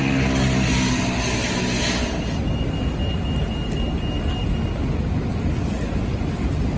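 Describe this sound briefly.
A motorcycle engine passes close by, its note sliding in pitch as it goes.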